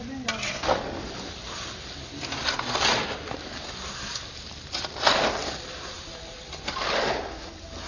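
Woven plastic cement sacks rustling and scraping as they are dragged and handed down from a truck, in about five irregular bursts.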